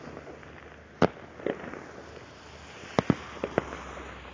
New Year's fireworks, Severodvinsk, Russia - New Year's fireworks
New Year's fireworks.
Severodvinsk, Arkhangelsk Oblast, Russia